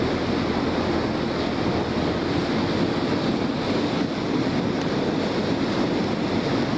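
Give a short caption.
Steady wind buffeting the microphone and choppy harbour water slapping against a small boat, with a low, even engine drone underneath.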